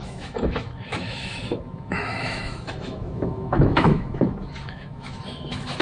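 Car door being handled: clicks and clunks as the rear side door of a Chevrolet HHR is unlatched and swung open, the loudest clunks about three and a half and five and a half seconds in.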